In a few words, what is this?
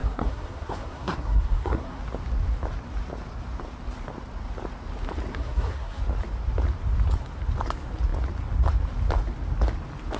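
footsteps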